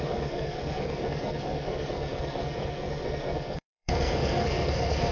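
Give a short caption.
EMD 567-series V16 two-stroke diesel engine of a NOHAB M61 locomotive idling steadily, with an even rhythmic beat.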